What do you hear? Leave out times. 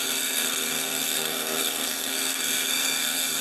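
AC TIG welding arc buzzing steadily while silicon bronze filler rod is fed onto a cast iron casting, braze-welding the crack.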